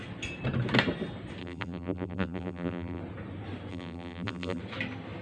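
A steel tubular frame swinging open and shut on newly welded cylindrical hinges, turning smoothly, with a few light metal clicks and knocks over a steady low hum.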